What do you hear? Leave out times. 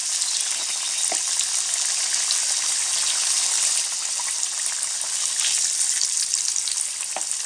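Breaded zucchini slices frying in hot grease in a camp skillet: a steady sizzle, with a couple of light clicks.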